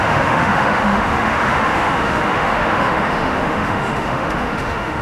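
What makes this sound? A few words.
traffic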